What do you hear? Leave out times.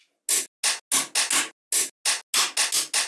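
Small metal magnetic balls clacking and snapping together as a slab of them is pressed and reshaped by hand.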